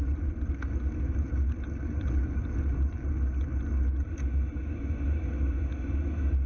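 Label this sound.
wind noise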